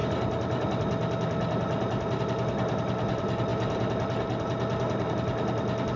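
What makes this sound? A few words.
sewing machine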